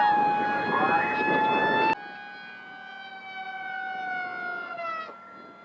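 High-pitched whine of an FPV racing wing's electric motor and propeller, its pitch drifting slowly down, with wind rumble on the microphone. It cuts off abruptly about two seconds in to a quieter whine of the same kind, which also slides down.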